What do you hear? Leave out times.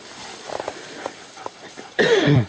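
Rustling and footsteps through tall grass.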